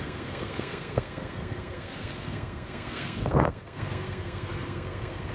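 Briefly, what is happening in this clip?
A boat's motor runs steadily under the rush of water along the hull, with wind buffeting the microphone.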